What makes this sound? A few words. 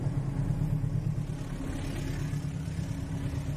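diesel locomotive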